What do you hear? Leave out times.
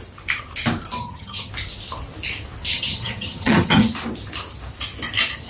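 Metal spoons and chopsticks clinking and tapping against ceramic bowls and a metal tray during a meal. The taps are scattered and irregular, and a few ring briefly.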